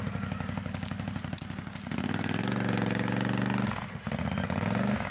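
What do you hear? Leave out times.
Can-Am Renegade XXC 1000R quad's V-twin engine revving up and dropping back again and again as it is ridden over rough ground, with brief lulls when the throttle is let off.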